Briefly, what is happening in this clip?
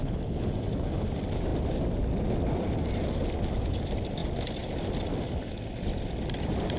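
Mountain bike descending a rocky gravel trail: tyres crunching over loose stones and the bike rattling.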